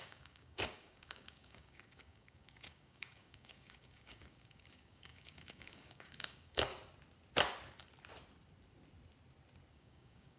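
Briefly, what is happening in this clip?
Glossy slime with clay mixed in being squeezed and kneaded by hand, giving sticky crackling and popping as air pockets are squashed.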